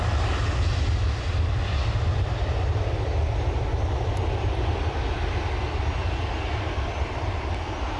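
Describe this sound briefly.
Boeing 737-800's CFM56-7B turbofan engines at takeoff thrust during the takeoff roll and climb-out.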